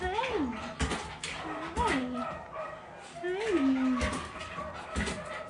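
A woman's voice cooing in three drawn-out wordless calls, each rising and then sliding down to a held low note, with scattered knocks and handling noises.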